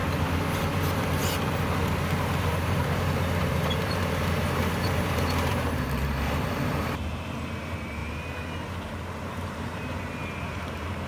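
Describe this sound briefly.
Diesel engines of heavy construction machinery running steadily.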